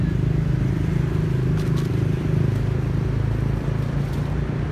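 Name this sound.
vehicle engine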